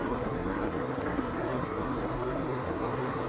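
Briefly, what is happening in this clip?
Land Rover Defender 110's 300Tdi 2.5-litre four-cylinder turbodiesel running steadily as the vehicle creeps down a steep snowy descent, heard from inside the cab.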